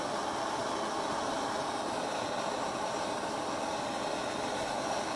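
Handheld gas torch flame hissing steadily as it heats metal on a soldering brick to melt it.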